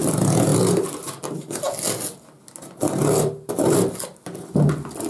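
A tightly taped mail parcel being torn and wrenched open by hand in several hard pulls, its packaging scraping and ripping, with short pauses between.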